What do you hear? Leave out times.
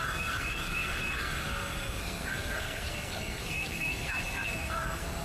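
Wild turkey gobbling, with songbirds singing and trilling over the top.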